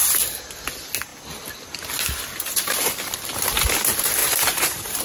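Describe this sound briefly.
Dry leaf litter and twigs rustling and crackling under handling, with scattered sharp snaps.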